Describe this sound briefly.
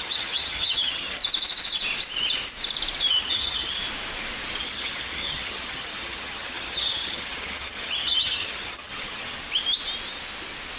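Wild birds calling and chirping, many short overlapping calls and trills at a high pitch, over a faint steady hiss of open-air ambience.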